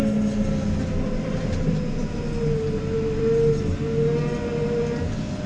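JCB Agri Pro telehandler running as it drives, heard from inside its cab: a steady diesel hum with a thin whine over it that drops a little in pitch and grows louder a few seconds in.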